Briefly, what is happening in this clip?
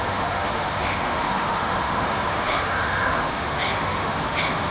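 Gulls calling.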